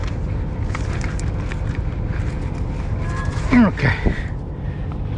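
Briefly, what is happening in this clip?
Road train's diesel engine idling steadily with a low hum, under scattered knocks and scrapes from handling the sign.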